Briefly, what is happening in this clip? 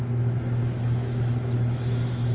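Steady low electrical hum from the rework bench equipment, unchanging throughout, with a few faint ticks.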